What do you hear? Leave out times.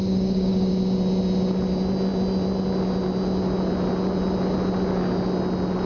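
Quadcopter's brushless motors and propellers running with a steady buzzing hum, heard close from the camera carried on the drone.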